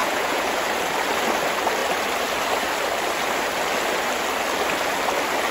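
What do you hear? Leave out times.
Steady rush of running water, like a stream, laid under the meditation as an even background ambience with no breaks.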